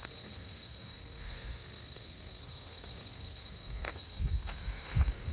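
A chorus of insects making a steady, high-pitched buzzing trill that comes from all around. Low rumble on the microphone and a few faint clicks come in during the second half.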